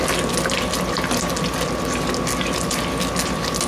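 Hot sugar candy syrup in an aluminium pot being stirred with a silicone spatula: a faint hiss with small, irregular crackles and pops from the bubbling syrup.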